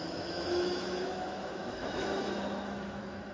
Sound effects > Vehicles
Sound of a tram moving. Tram engine humming. This sample was recorded in Tampere, Finland during early winter (wet roads). Device used for recording was iPhone SE 2020. Sample might contain wind or other distant background noise. This recording was done for an audio processing assignment.